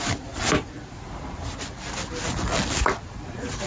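Fabric hair scrunchies handled close to the microphone as an ASMR trigger: a soft rustle with two sharp taps, one just under a second in and a louder one about three seconds in.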